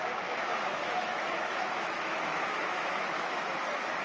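Lawmakers applauding: steady, sustained clapping from many people across the chamber, with a few faint voices mixed in.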